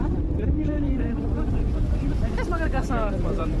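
Steady low rumble of a car running, heard through an open window, with a person talking briefly a little past the middle.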